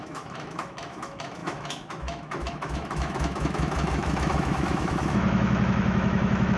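Engine-driven screw press for cooked gambir leaves running: a fast clatter of knocks at first, then a low, even engine pulse that grows louder and settles into a steady drone about five and a half seconds in.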